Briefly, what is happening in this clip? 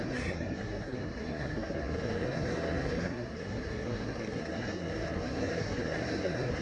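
Freight train cars (autoracks and boxcars) rolling past close by: a loud, steady rumble and rush of steel wheels on the rails.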